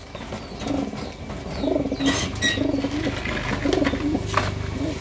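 Domestic pigeons cooing: several birds giving short, low, repeated coos that overlap throughout, with a few light clicks in between.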